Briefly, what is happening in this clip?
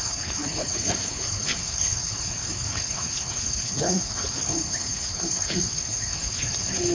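Steady, high-pitched chorus of insects, unchanging throughout.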